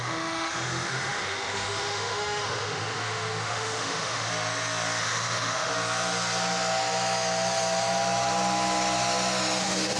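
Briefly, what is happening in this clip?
A pulling pickup truck's engine held at full throttle under load as it drags a weight sled.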